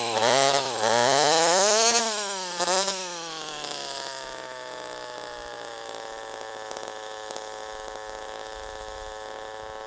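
Small 26cc two-stroke petrol engine of an HPI Baja SS RC buggy revving up and down for about three seconds, then dropping to a steady idle that sinks slowly in pitch as the car stops. The clutch has broken, so the engine runs on without driving the car.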